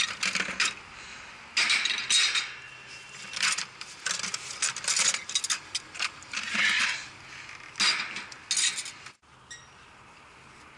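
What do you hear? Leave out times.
Irregular metal clattering and scraping of hand tools and handling on a cooling tower's steel grating and fittings, in short bursts with clicks between them.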